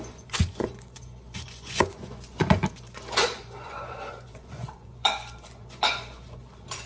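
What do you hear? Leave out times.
Kitchen clatter: scattered knocks and clinks of a knife and utensils on a wooden cutting board, mixed with short bursts of papery rustling as an onion is peeled by hand.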